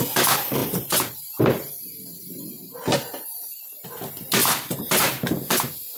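About ten sharp knocks and clacks, spaced unevenly: a nail gun driving brads into a wooden frame and wooden boards knocking on the workbench as they are handled.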